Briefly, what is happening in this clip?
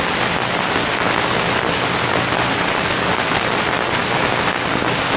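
Surface noise of an old 16mm film soundtrack: steady hiss and a low hum, speckled with many small crackles and pops.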